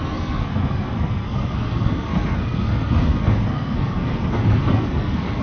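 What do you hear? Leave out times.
Container wagons of a freight train rolling past, wheels clattering on the rails.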